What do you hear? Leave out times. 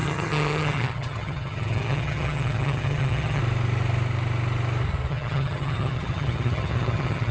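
Motorcycle engine running loudly at low speed, its low hum stepping up and down in pitch a few times as the throttle changes.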